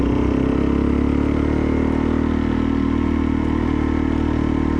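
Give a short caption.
Suzuki DRZ400SM's single-cylinder four-stroke engine running while ridden at low speed.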